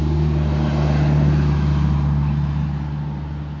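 A car driving past, its engine and road noise swelling to the loudest about one and a half seconds in and fading away, over a steady low hum.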